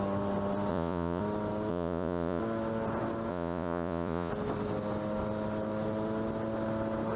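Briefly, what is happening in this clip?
Honda FourTrax ATV's single-cylinder four-stroke engine running under way.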